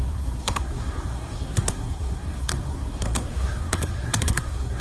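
Typing on a computer keyboard: about fifteen separate key clicks at an uneven pace, some bunched in quick pairs and threes, over a faint low hum.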